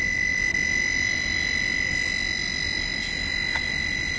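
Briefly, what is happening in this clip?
Handheld roof seam welding machine running along a metal roof seam: a steady high-pitched whine over a rough buzzing.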